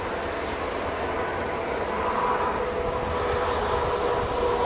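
Steady outdoor background: a low rumble with a faint high ticking about three times a second, and no bang. The Korsar 12 firecracker dropped into the pond fails to go off.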